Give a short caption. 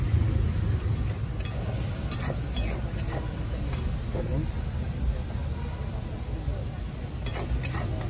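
A spatula stirring and tossing noodles in a hot pan, with sizzling and frequent sharp clicks of metal on the pan over a low steady rumble.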